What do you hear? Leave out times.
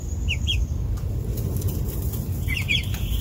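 Young backyard chickens (pullets a couple of months old) peeping and cheeping softly. The short high chirps often come in quick pairs and repeat on and off.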